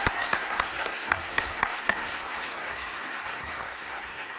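Audience applauding, many hands clapping at once, the clapping gradually dying away toward the end.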